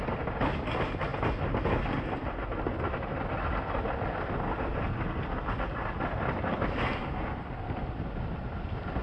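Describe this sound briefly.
Snowplow truck driving on an icy road.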